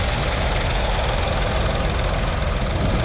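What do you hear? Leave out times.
The David Brown 770 Selectamatic's 2.4-litre three-cylinder diesel engine running steadily under load while the tractor pulls a two-furrow mounted plough through the soil.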